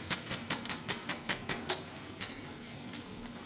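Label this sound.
paintbrush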